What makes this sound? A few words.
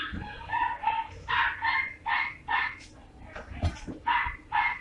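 animal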